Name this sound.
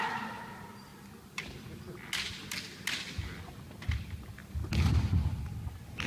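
kendo sparring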